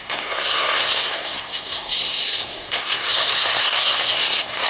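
An old Radio Shack RC car on a 7.2-volt battery driving over dirt: its small electric motor and gears whir in short, uneven bursts, with grit crackling under the tyres and a louder burst near the end.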